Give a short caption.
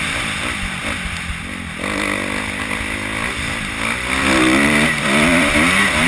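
2011 Kawasaki KX250F's four-stroke single-cylinder engine revving hard, climbing and falling again and again as the rider works the throttle and gears.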